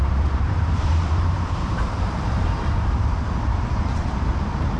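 Steady urban traffic noise, an even hiss over a deep low rumble.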